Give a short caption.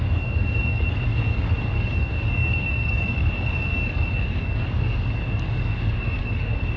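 A long double-stack intermodal freight train rolling past, its container cars making a steady, heavy rumble.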